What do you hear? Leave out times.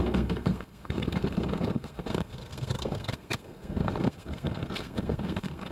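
Rapid soft tapping and scuffing of paint being dabbed onto a stretched canvas on a wooden easel.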